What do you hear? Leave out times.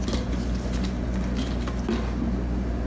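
A few light clicks and taps from trading cards being handled.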